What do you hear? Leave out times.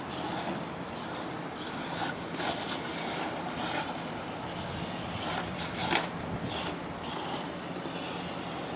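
Radio-controlled monster truck driving over grass and jumping ramps: a steady rough whirr of its motor and drivetrain with tyres scuffing, broken by scattered knocks and clatters as it lands and bounces.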